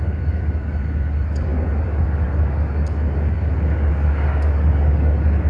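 Diesel locomotives of a Norfolk Southern freight train working under power as they pull out and approach from a distance: a steady low rumble.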